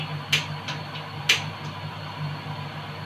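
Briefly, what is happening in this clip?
Cooking at a gas stove: a saucepan and utensils clink and knock a dozen or so times over a steady low hum.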